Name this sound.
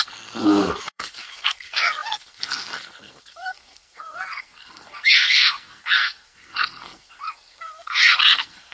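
raccoon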